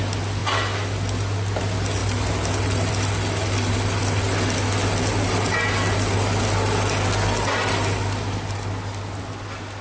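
Brass HO-scale Virginian 2-10-10-2 model locomotive mechanism running on test rollers, driven by a Mashima 12 V DC can motor: a steady hum under a rattling, crackling noise from the gears, rods and wheels, with a few sharp clicks. It fades away near the end.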